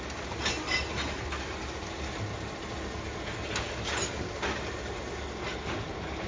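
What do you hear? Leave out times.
Tulsa-Sapulpa Union Railway diesel locomotive running past with a steady low engine rumble as it pulls freight cars, with scattered clicks and clanks from the train.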